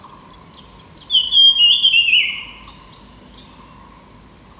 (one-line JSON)
{"title": "桃米里, Puli Township, Taiwan - In the woods", "date": "2016-05-06 06:32:00", "description": "Birds called, In the woods, Bell\nZoom H2n MS+XY", "latitude": "23.95", "longitude": "120.91", "altitude": "652", "timezone": "Asia/Taipei"}